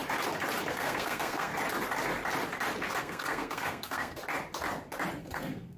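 Hands clapping in a quick run of claps that tapers off and stops near the end.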